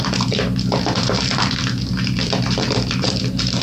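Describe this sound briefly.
Wet, squishy squelching of a soap bar and thick foam being rubbed between hands, in quick irregular strokes over a steady low hum.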